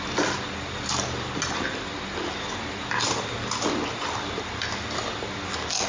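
People eating: scattered short, irregular crunches and chewing sounds, the loudest about five and a half seconds in.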